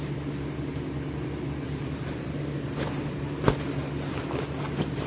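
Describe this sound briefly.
Handling noise of a quilted fabric backpack being turned over: soft rustling and a few small clicks.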